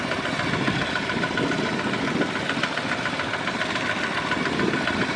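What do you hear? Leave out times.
Single-cylinder diesel engine of a Kubota ZT155 two-wheel walking tractor running steadily with a fast, even beat, pulling a trailer loaded with rice sacks through deep mud.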